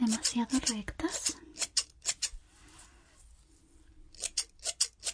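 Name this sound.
scissors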